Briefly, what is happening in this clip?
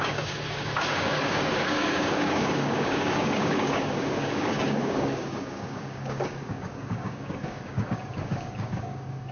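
Ohmi Railway 800-series two-car electric train approaching and passing close by, wheels clacking over rail joints.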